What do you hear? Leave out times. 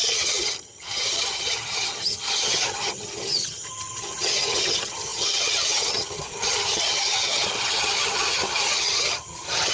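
Electric motors and gear trains of radio-controlled scale off-road trucks whining in repeated stops and starts as they crawl over rocks and roots.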